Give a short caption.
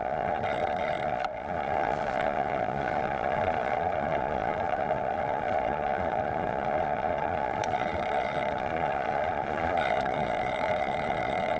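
Steady rushing road and wind noise of a bicycle being ridden at speed, heard from a camera mounted on the bike.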